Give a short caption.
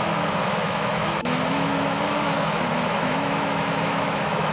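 John Deere combine harvester running under load while its unloading auger pours grain into a trailer: a loud, steady mechanical din with a low drone throughout.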